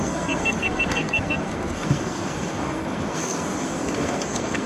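Wind and sea noise on a small boat: a steady rush of wind over the microphone and lapping water. Near the start there is a quick run of about seven short, faint high beeps.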